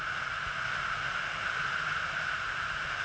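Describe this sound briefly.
Freefall wind rushing over a helmet-mounted camera's microphone: a loud steady rush with a high whistle-like band in it and low buffeting.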